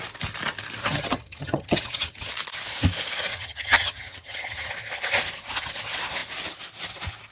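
Plastic wrapping around a stack of puff pastry sheets crinkling and rustling as it is pulled from its cardboard box and handled, with a couple of light knocks in the middle.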